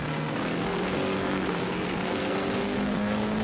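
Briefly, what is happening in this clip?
Lotus Elise engine heard from inside the car on a fast track lap, its revs climbing and dropping again and again through acceleration, gear changes and braking.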